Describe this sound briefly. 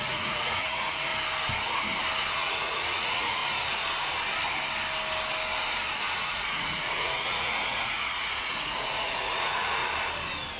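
Small corded handheld vacuum cleaner running against fabric sofa upholstery: a steady high motor whine over rushing air.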